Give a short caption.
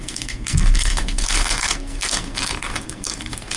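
Trading-card pack wrapper crinkling and tearing as it is opened by hand, with the cards sliding against each other.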